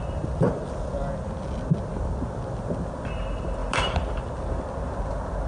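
Baseball bat striking pitched balls in batting practice: two sharp cracks about three seconds apart, the second the louder, with a duller thud between them.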